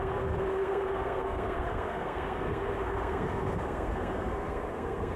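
Airbus A330 airliner's jet engines running at taxi power as it turns: a steady noise with a faint held tone.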